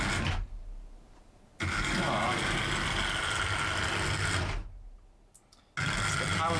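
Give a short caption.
OO gauge model trains running on the track, motors whirring and wheels rumbling. The sound cuts off abruptly and restarts several times.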